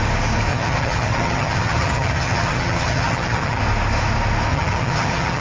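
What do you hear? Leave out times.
Steady drone of machinery running without a break, with a strong low hum under it. This is most likely the water-removal equipment being used to clear the flooded building.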